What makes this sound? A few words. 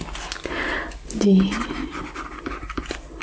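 voice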